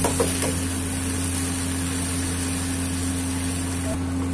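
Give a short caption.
A perforated steel spoon stirs and scrapes mashed-potato samosa filling in a steel kadhai.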